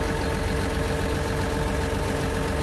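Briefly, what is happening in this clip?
John Deere 850K crawler dozer's diesel engine running steadily, heard close at the open engine compartment.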